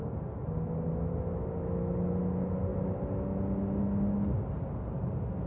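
Porsche 911 Carrera's twin-turbo flat-six accelerating hard in gear, its note rising steadily over road noise, then dropping away abruptly about four seconds in as the driver lifts off or shifts.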